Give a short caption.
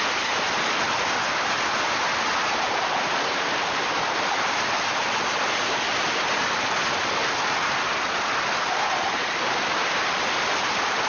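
Loud, steady rush of wind over the trike-mounted camera's microphone, mixed with the noise of the mono trike's Polini Thor 250 single-cylinder two-stroke engine driving its pusher propeller.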